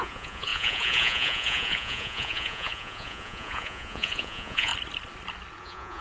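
Sea kayak moving through choppy sea water: water swishing and splashing along the hull and paddle blades, with wind buffeting the microphone. The sound fades out near the end.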